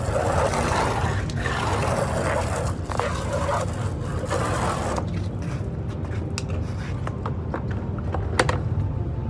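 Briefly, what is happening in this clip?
Water from a garden hose spray nozzle hitting a pickup truck's body and splashing down its side.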